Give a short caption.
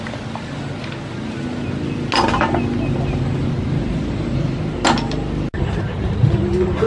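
Clam shells clicking and clinking as cooked clams are pried open by hand and the meat is dropped into a metal bowl.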